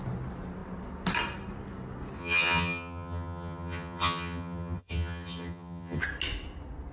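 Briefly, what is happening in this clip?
Loose debris clinking and clattering underfoot on rubble-strewn stairs: four separate clatters.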